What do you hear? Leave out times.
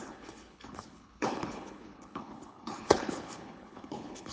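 Tennis rally on an indoor hard court.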